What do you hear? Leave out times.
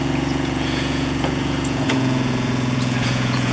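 A trailer's fresh-water pump running with a steady hum while tap water pours into a stainless-steel sink, pushing bleach-sanitizing solution through the water lines.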